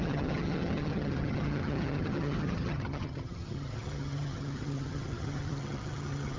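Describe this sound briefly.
A farm machine's engine running steadily while scraping manure along concrete barn alleys.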